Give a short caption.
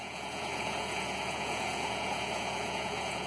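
Portable sawmill's engine running steadily while its hydraulic loading arms lift a log onto the mill bed.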